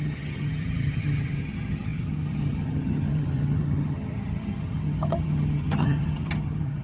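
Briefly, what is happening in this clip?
A motor vehicle engine running steadily, its pitch shifting now and then, with a few sharp clicks.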